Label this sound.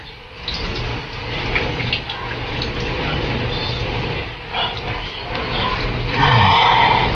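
water splashing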